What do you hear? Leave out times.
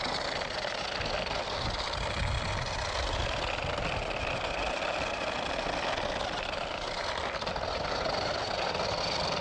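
Remote-control toy bus driving on rough concrete: its small electric drive motor and gears whir steadily while the wheels roll, with a few low rumbles now and then.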